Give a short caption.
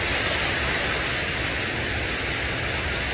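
Small waves of shallow sea surf washing in and breaking.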